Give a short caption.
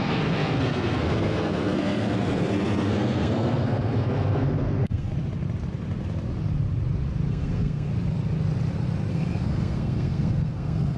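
Twin-engine jet airliner climbing out overhead after takeoff.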